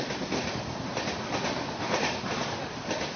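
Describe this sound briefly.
Red LHB passenger coaches of an express train passing close by at speed, their wheels clattering over the rail joints in a quick, steady rhythm over a continuous rolling rumble.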